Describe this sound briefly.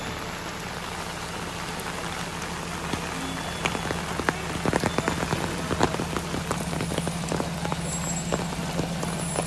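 Heavy rain pattering and dripping, with the steady low hum of a loaded Tata lorry's diesel engine running underneath.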